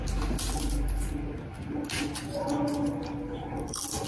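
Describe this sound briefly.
Close-up eating sounds: chewing, with a few sharp crackles and clicks as a crisp papad is crunched and crumbled into rice by hand.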